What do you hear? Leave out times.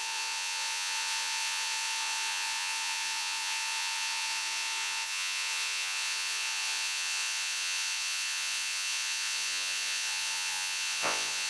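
Router spindle of a Leehyun Multiwood Machine running with a steady high whine.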